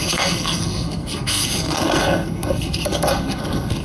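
Paper wall calendar being handled: two sharp clicks in the first half second, then paper rustling and rubbing as its pages are flipped and pulled at its metal clip.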